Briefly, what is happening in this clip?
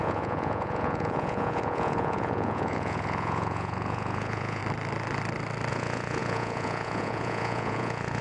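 Kawasaki 454 LTD's parallel-twin engine running under way over a rush of wind and road noise.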